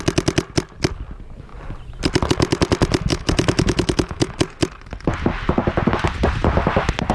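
Paintball marker firing rapid strings at about ten shots a second, with a break of about a second and a half early on. In the last few seconds a denser, overlapping rattle of incoming paintballs hitting the bunker: the 'paint shower' from the opposing team.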